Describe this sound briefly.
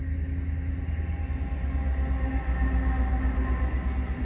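G class diesel-electric locomotive G542 with a freight train, approaching and passing.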